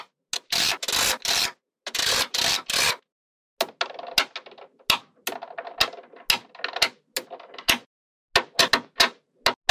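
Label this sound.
magnetic balls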